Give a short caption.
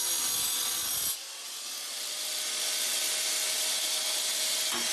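Electric angle grinder with a diamond wheel cutting through the steel welds of a hand truck's axle bracket.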